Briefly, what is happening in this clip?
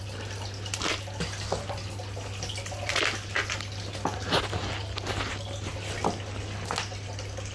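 Potting mix with perlite being scooped by a gloved hand and dropped into a plastic planter.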